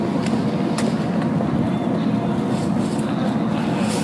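Steady low hum of city street ambience with distant traffic, broken by a few faint ticks in the first second.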